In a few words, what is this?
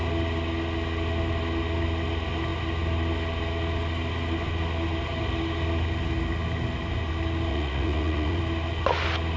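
aircraft engine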